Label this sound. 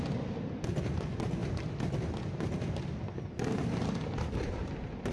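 fireworks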